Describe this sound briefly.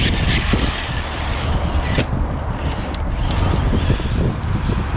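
Steady, loud rushing and rumbling of a driving RC truck and wind on the microphone.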